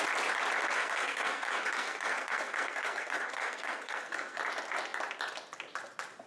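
A small audience applauding: dense hand claps that slowly thin out and die away about six seconds in.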